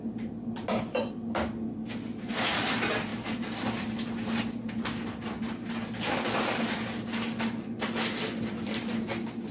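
Cutlery clinking and scraping against a bowl and a plastic container as flour is spooned and mixed into shredded potato: a scattered series of short knocks and one longer scrape about two and a half seconds in, over a steady low hum.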